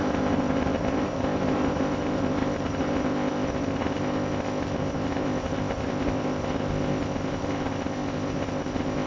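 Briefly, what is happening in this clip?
A steady, unchanging mechanical hum with a constant low tone and its overtones over a noisy rush.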